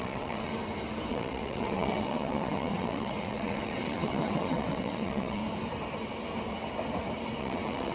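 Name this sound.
freight train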